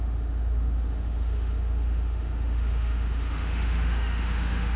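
Off-road 4x4 engine running at low speed, a deep steady rumble; about three and a half seconds in a brighter hiss and a new steady engine note join it.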